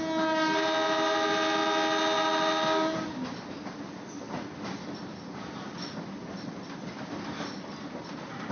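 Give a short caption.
Chicago, North Shore & Milwaukee interurban car 251 running along the rails, heard from inside the car with a steady rumble and clickety-clack.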